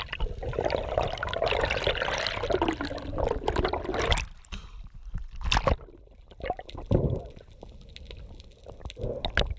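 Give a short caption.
Water noise on an underwater action camera.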